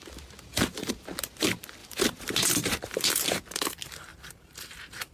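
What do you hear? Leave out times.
Hands squeezing, poking and pressing thick slime, giving rapid runs of sharp clicking and popping as trapped air bursts.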